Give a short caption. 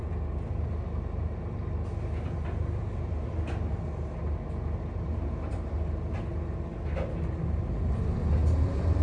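Scania bus heard from inside the passenger saloon: engine and drivetrain running steadily as the bus drives.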